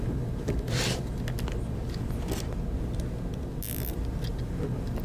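Nylon zip ties being worked onto plastic wire posts by hand: scattered light clicks and two short rasps, one about half a second in and one about three and a half seconds in.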